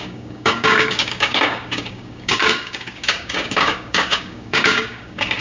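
Ice cubes being dropped into a bottle, each landing with a sharp clink about once a second.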